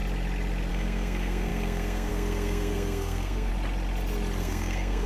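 John Deere 1023E compact tractor's three-cylinder diesel engine running steadily while working the front loader. A whining tone rides on top; it drops out about halfway and returns near the end.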